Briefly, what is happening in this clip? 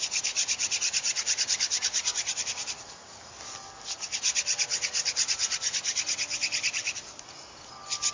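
Friction-fire hand drill: a wooden spindle spun rapidly back and forth between the palms, grinding into a wooden hearth board with a fast, rasping rub.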